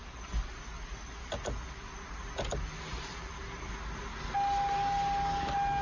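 Toyota Sienna engine being started with the push button: a few clicks about one and a half and two and a half seconds in, then the engine running. A steady high tone comes in about four and a half seconds in.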